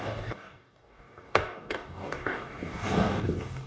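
Stihl MS390 chainsaw being pull-started without catching: a few sharp clicks and knocks, then a rough rising rush with a low hum in the last second and a half as the cord is pulled and the engine turns over against compression.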